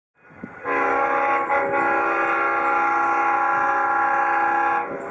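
Locomotive air horn sounding one long blast of about four seconds, several notes at once, then dying away.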